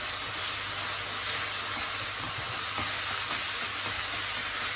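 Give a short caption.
Minced meat and onions sizzling in a frying pan, stirred with a wooden spatula that knocks against the pan now and then, irregularly, over a steady frying hiss.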